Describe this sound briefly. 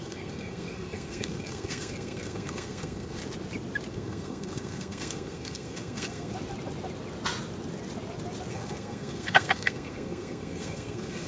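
Serama bantam chickens clucking.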